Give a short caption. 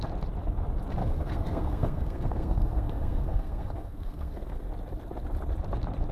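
Downhill mountain bike rattling and knocking as it rides fast over rocky singletrack, under a steady rush of wind on the microphone.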